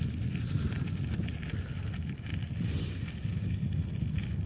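Bicycle riding along a road: a steady low rumble of wind buffeting the phone's microphone and tyre noise, with scattered light clicks and rattles from the bike.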